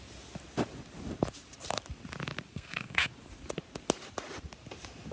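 Handling noise from a phone camera being picked up and moved: irregular clicks, taps and short rustles close to the microphone.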